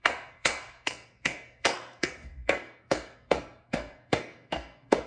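Hand claps in a steady, even beat, about two and a half a second.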